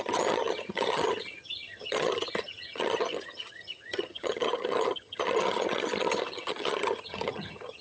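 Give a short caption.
Screws rattling and clattering in a clear plastic screw box as it is handled and shaken, in irregular bursts of clatter.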